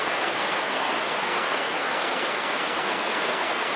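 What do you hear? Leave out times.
Shallow river rapids pouring over sloping rock slabs: a steady, unbroken rush of white water.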